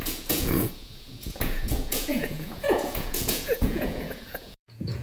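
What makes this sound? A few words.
dog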